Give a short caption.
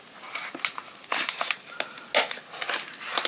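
Fingers picking at the pull tab and flaps of a small cardboard product box.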